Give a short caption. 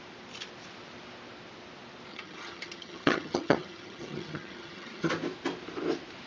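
Scattered light clicks, taps and scrapes of craft tools being handled on a cutting mat: scissors, a craft knife and a metal ruler.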